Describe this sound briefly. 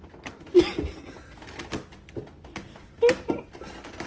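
Irregular light clicks and crackles of a clear plastic cupcake container shifting under a cat as it licks and eats the frosting, with a few short vocal sounds.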